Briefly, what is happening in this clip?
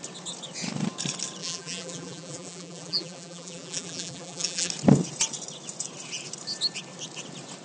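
American goldfinches at a tube feeder: many short, high chirping calls scattered throughout, with wing flutters and a few sharp knocks.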